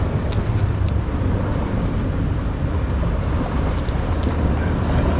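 Wind rumbling steadily on the microphone with the sea behind it, a few faint clicks early on, and a cluster of handling knocks near the end.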